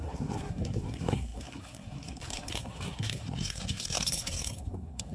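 Rod-and-reel fishing tackle clicking and rattling in a wooden boat, over a steady low rumble.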